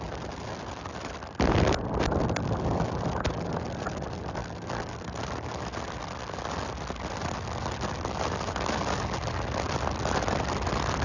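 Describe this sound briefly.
Motorcycle engine running steadily at cruising speed under a rush of wind on the microphone.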